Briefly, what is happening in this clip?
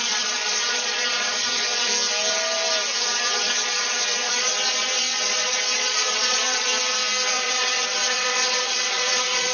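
Tesla coil arcs buzzing and crackling continuously as they strike a quadcopter in a wire-mesh Faraday cage. Underneath runs the quadcopter's rotor whine, a pitched hum that drifts slightly up and down.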